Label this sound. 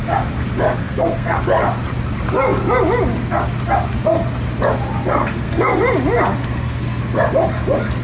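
dog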